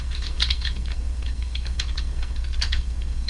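Computer keyboard being typed on: a faint, irregular string of light key clicks.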